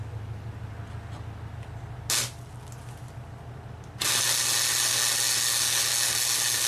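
Wire-feed welder laying a weld onto a steel camshaft to build up a new cam lobe. A brief arc strike comes about two seconds in, then a steady, loud arc crackle starts about four seconds in.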